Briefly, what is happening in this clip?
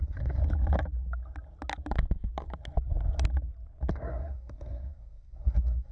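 Underwater sound picked up through an action-camera housing: water rushing and swirling past in repeated surges as the spearfisher swims down, over a constant low rumble, with scattered sharp clicks and knocks.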